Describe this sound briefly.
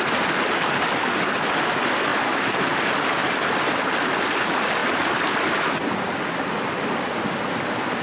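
Steady rush of water over a shallow rocky mountain stream.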